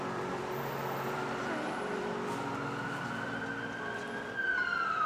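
Emergency vehicle siren wailing: a slow rise in pitch, then a steeper, louder fall about four and a half seconds in.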